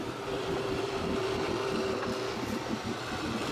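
A WARN VR EVO electric winch on a Jeep Wrangler's front bumper running under load, a steady whine over the low rumble of the engine, as it drags the mud-bogged Jeep forward.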